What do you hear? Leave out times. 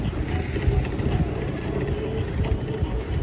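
Low, uneven rumble of wind buffeting the microphone, with faint distant voices from the ski slope.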